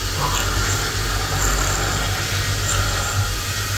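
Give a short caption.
CNC milling machine cutting a metal block under flood coolant: steady machining noise over a low hum.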